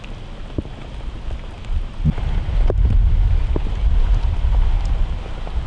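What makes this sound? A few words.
wind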